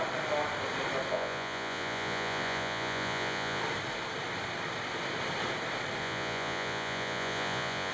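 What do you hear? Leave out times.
EF510 electric locomotive hauling 24 series sleeper coaches pulls out of a station and rolls past along the platform: a steady, even running noise of the train.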